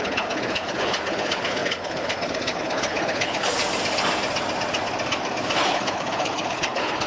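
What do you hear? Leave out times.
Diesel locomotive engine running over rail noise.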